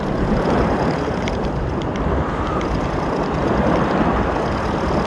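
Steady wind and shallow-water noise on the microphone, with a few faint ticks from a spinning reel being wound in.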